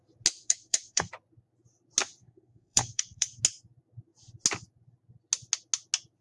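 Two wooden rhythm sticks, plain sticks from nature, tapped together in short groups of sharp clicks, about four quick taps to a group with pauses between.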